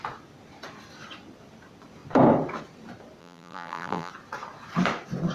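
Irish Red Setter puppies and an adult setter playing at the side of a wooden whelping box: a string of short, sharp sounds, the loudest about two and a half seconds in.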